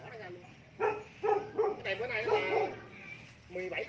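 A dog whining and yipping in short, high, wavering cries, over a steady low hum.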